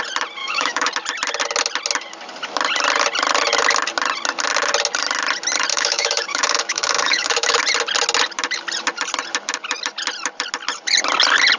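A wooden mallet tapping a carving chisel into wood in quick, irregular strokes, chips splitting off. A steady machine-like noise runs underneath from about two and a half seconds in to about eight and a half seconds in.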